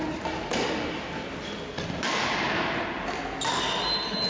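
Badminton rackets striking a shuttlecock: three sharp smacks about a second and a half apart, the middle one the loudest, each trailing off in the echo of a large hall.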